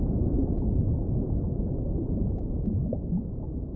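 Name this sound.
whale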